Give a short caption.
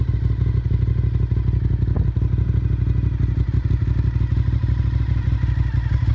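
Honda RC51's 1000 cc 90-degree V-twin idling steadily in neutral through a Yoshimura slip-on exhaust, with an even, unchanging engine note.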